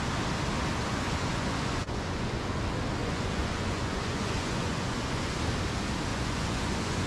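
Loud, steady rush of the Parvati River, a muddy whitewater torrent in spate after a recent flood.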